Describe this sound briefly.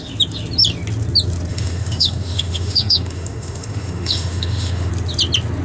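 Baby chicks peeping: short, high, falling peeps, often in quick pairs, repeated throughout.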